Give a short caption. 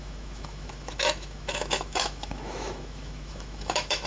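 Pliers gripping and bending a tab on a thin sheet-metal forge plate.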